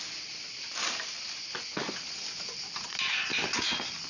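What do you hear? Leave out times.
Almonds in their hulls dropping from a shaken almond tree and landing on a black woven plastic tarp.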